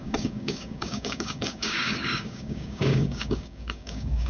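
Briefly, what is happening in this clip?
Semogue silvertip badger shaving brush swirling lather over the face: a quick, soft run of brushing and scratching strokes of the bristles. Two brief knocks break in.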